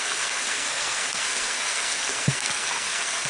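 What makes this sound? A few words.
stream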